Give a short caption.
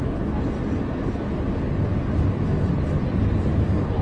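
Underground funicular car running through its tunnel: a steady low rumble that swells a little and eases off, with voices of people talking over it.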